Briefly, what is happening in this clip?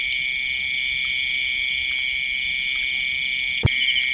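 Night chorus of crickets and other insects: steady, high-pitched trilling.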